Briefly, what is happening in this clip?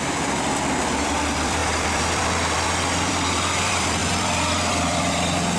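Off-road 4x4 engines labouring under load through deep mud.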